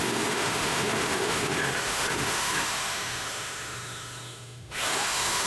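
Ryobi D43 corded drill with a planetary gearbox running at full speed while a spade bit bores into wood. It is released about two and a half seconds in and its motor whine falls away as it spins down. A couple of seconds later it is triggered again with no load, whining quickly back up to speed.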